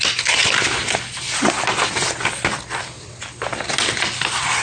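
Paper pages of a handmade altered book rustling and flicking as they are turned and handled, with a sharp paper snap just after the start and scattered soft clicks and rustles after it.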